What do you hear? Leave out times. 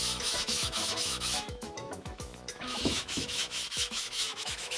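Hand sanding block rubbing over plywood sheathing in quick strokes, knocking down splinters so the surface is smooth for a peel-and-stick membrane.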